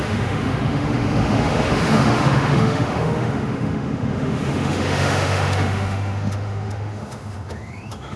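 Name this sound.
auto rickshaw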